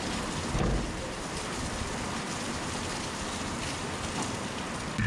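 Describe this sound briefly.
Steady heavy rain falling on a concrete court.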